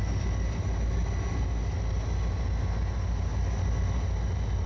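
Covered hopper cars of a freight train rolling past close by: a loud, steady rumble of steel wheels on the rails, with faint thin high steady tones above it.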